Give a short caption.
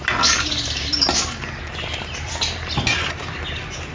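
A metal ladle tapping against an aluminium cooking pot of thick simmering ketchup.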